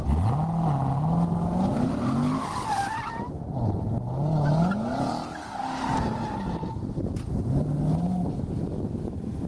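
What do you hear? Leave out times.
2017 Corvette Stingray's 6.2-litre LT1 V8 revving hard as the rear tyres spin and squeal through burnout donuts.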